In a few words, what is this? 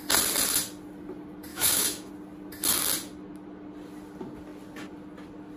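MIG welder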